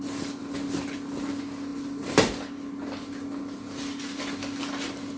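Shopping bag being handled and opened, its material rustling, with one sharp click about two and a half seconds in.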